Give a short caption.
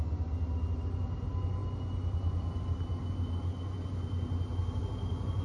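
Diesel locomotive air horn sounding the grade-crossing signal: two long blasts, one short.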